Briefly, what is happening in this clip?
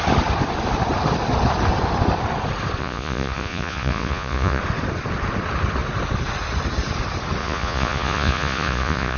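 Small waves of the Sea of Azov breaking and washing up the beach in a steady wash, with wind buffeting the microphone.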